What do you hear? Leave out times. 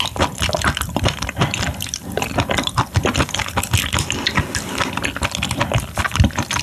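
Close-miked chewing of raw seafood sashimi: dense, irregular wet clicks and smacks of a mouth working.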